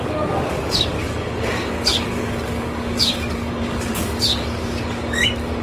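Caged pet birds, cockatiels and budgerigars, giving short high chirps that fall in pitch, about once a second, one near the end rising instead.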